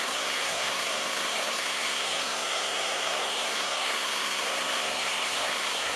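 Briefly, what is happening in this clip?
4 hp Briggs & Stratton single-cylinder engine driving a Wincharger 1,500-watt generator, running steadily at its governed speed with no change in pitch or loudness.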